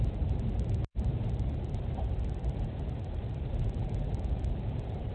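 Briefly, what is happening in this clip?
Steady low rumble through a home security camera's microphone.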